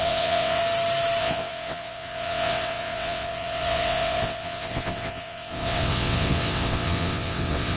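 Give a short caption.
Steady hissing of a detailing tool blown or drawn along the seams of a car's door seal and leather seats. It shifts in tone several times.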